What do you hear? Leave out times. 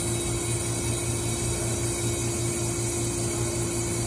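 Mitsubishi RC32-B CNC cylindrical grinder running with coolant splashing over the grinding wheel and workpiece: a steady hum and tone under a watery hiss.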